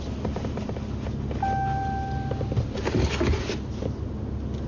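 A single steady beep, a bit over a second long, with a few soft clicks and rustles after it and a low steady hum underneath.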